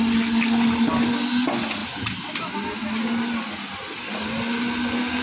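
Concrete needle (poker) vibrator running, its vibrating head worked in the wet concrete of a slab pour. A steady high hum that breaks off and shifts in pitch a few times.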